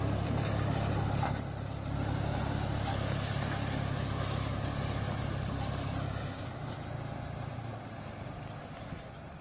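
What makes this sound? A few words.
forage harvester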